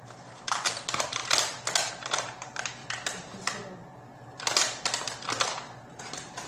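Brown KFC paper takeaway bag being handled and crumpled open, crinkling in two bouts of quick crackles, the first about half a second in and the second around four seconds in.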